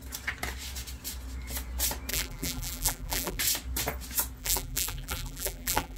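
A deck of oracle cards shuffled by hand: an irregular run of quick crisp card flicks and slides, several a second.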